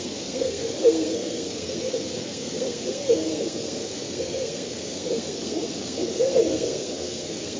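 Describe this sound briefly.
Great horned owl calling.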